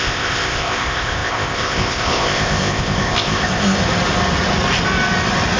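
Steady engine noise with a low hum that grows slightly louder about one and a half seconds in.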